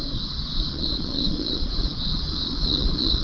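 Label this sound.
insects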